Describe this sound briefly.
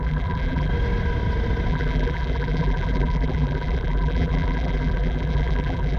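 Triumph Thunderbird LT's parallel-twin engine running steadily while the motorcycle cruises at an even speed, with a heavy low rumble and no change in pitch.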